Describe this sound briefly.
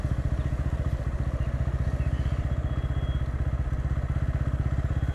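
TVS Ronin 225's single-cylinder engine running steadily as the motorcycle is ridden along, a continuous low engine note.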